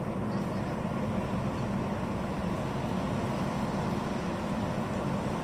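Steady low rumble of a vehicle engine running, even in level throughout.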